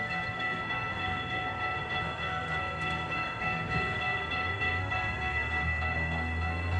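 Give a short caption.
Railroad crossing warning bell ringing continuously as the crossing activates, a steady high-pitched ring.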